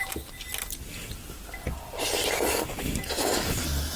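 Wooden chopsticks clicking against a bowl, then slurping of dumpling rice cake soup broth about two seconds in.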